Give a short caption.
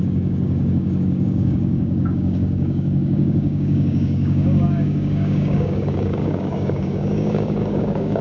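A car engine running steadily at idle, with several short revs.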